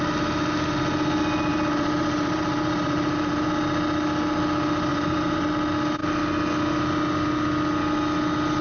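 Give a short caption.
A passenger boat's engine running steadily, heard on board as an even hum over the noise of the hull moving through the water.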